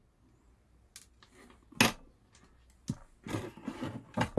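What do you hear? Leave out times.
Hand tools and small RC car kit parts being handled and set down on a desk mat.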